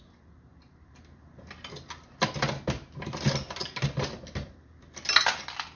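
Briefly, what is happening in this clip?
Brass .223 cases and copper-jacketed bullets clinking and clicking as they are handled and set into a Dillon RL550B progressive reloading press while it is cycled.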